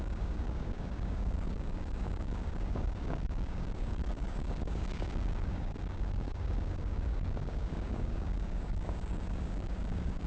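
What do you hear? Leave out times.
Minibus driving at highway speed: a loud, steady low rumble of engine, road and wind noise.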